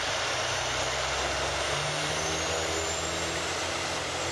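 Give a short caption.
Diesel engines of a Caterpillar 345D hydraulic excavator and Caterpillar 770 haul trucks running together under working load, their low engine note shifting as the machines work.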